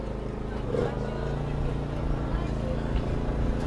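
Steady low hum of a running engine, with faint voices in the background.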